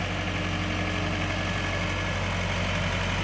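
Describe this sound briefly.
John Deere 317 skid steer's diesel engine running steadily as the machine moves.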